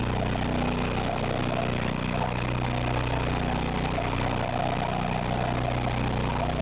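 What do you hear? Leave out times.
Mud recycler's shale shaker running: a steady, even machine hum, with mud and cuttings washing across the vibrating mesh screens.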